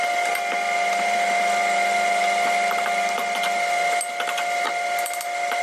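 A fork scraping and clicking against a glass bowl as boiled potatoes and minced meat are mashed and mixed, over a steady hum with a high whining tone from some appliance.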